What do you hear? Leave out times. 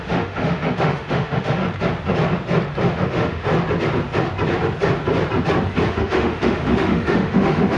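Double-headed steam passenger train, LSWR O2 tank engine W24 leading and T9 4-4-0 No. 30120 behind, approaching and passing with rapid regular exhaust beats that grow steadily louder.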